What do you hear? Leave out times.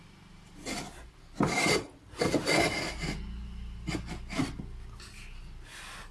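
Plywood drawers of an IKEA Moppe mini chest of drawers being slid in and out of their frame: a string of short, irregular scraping rubs of wood on wood, with a few sharp knocks.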